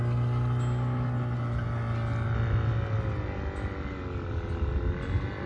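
Boat engine running close by, its pitch dipping briefly about two thirds of the way through and then recovering.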